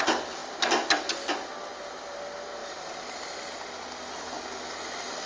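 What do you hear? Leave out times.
Cat tracked log loader's diesel engine running steadily while its grapple handles logs, with clusters of heavy wooden knocks and clunks as logs are gripped, swung and dropped onto the pile.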